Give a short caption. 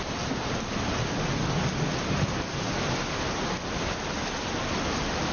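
Heavy rain pouring down steadily.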